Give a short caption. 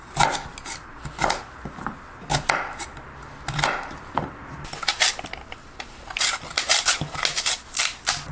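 Kitchen knife chopping burdock root on a wooden cutting board.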